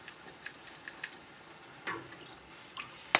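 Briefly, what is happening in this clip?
Seasoning containers handled and shaken over a stainless steel stock pot of broth, with a spoon stirring and tapping in the pot: scattered small clicks and taps.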